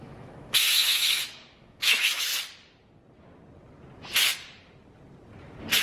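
Four short hissing blasts of pressurized spray into a chainsaw carburetor and its fuel hoses; the first two last about half a second or more, the last two are briefer.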